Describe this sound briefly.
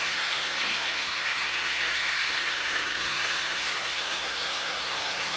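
HO scale model train running on the layout.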